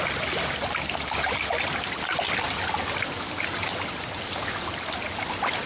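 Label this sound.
river water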